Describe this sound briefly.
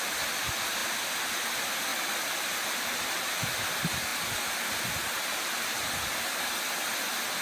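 Small waterfall pouring into a rock pool: a steady, even rush of falling water.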